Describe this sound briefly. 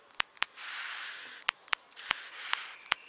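Long-eared owl chicks hissing and snapping their bills: a string of sharp clicks with about six short hisses between them, the last one the loudest. It is the chicks' defensive threat display toward something close to the nest.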